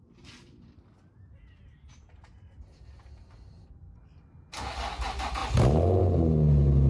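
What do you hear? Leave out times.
Infiniti G35's V6 engine cold-started.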